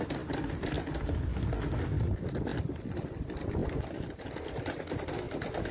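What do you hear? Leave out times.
Henry vacuum cleaner dragged by its hose on its small wheels over block paving, a continuous clattering rattle.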